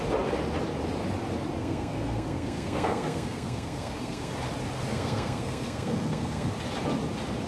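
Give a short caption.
Continuous heavy mechanical rumble.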